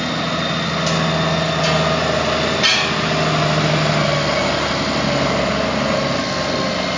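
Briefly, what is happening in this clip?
A heavy vehicle's engine running.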